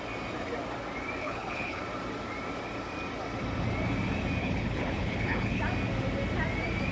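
Idling fire engines' diesel engines and street traffic noise, with a steady low engine hum that grows louder about four seconds in. A short rising chirp repeats about every second and a half.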